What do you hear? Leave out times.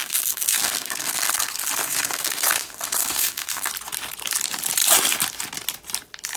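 Foil wrapper of a Topps Chrome trading-card pack being torn open and crinkled by hand.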